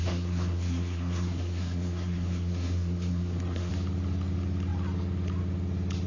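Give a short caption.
A steady low hum, one strong drone with several even overtones, runs unchanged throughout. Over it come small scattered clicks and rustles as gloved hands handle the wires and a screwdriver works the terminal screws of a fan's remote-control circuit board.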